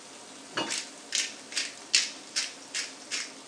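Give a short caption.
Corned beef hash with diced potatoes sizzling as it fries in a non-stick pan, while a wooden spoon scrapes and knocks against the pan.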